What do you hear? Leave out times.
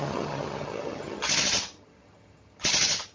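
Airsoft electric rifle (AEG) firing on full auto in short bursts: one burst ends just as the sound begins.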